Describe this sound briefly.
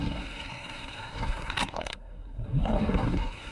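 Water sloshing and gurgling close against the microphone, with bubbling and scattered sharp clicks.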